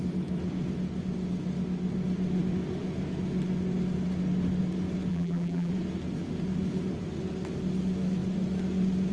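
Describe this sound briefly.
Toyota Rush heard from inside the cabin while driving in heavy rain: a steady engine drone with a humming tone that swells and fades, over continuous tyre and road noise from the wet road.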